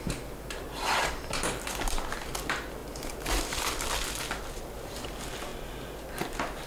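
Crinkling and rustling of trading-card packaging (plastic sleeves and foil wrapping) being handled and opened, in short irregular rustles.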